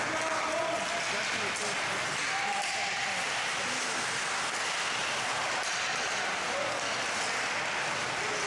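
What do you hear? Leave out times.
Ice hockey rink ambience during play: a steady, loud noisy din with scattered distant shouts from players and spectators.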